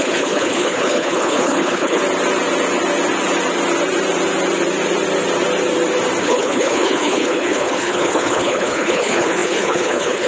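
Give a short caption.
A machine's motor running with a steady hum.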